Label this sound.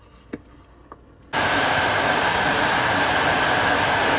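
heat gun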